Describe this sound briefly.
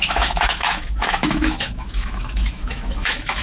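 Plastic parts of a DJI FPV drone cracking and snapping as they are broken apart by hand: a string of sharp cracks and clicks.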